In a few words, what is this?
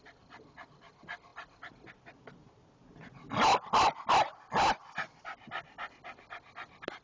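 dog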